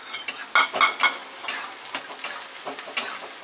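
A metal spatula scrapes and clinks against a metal kadhai as chopped onion fries in oil, with a sizzle underneath. The sharpest scrapes come about half a second in and again near the end.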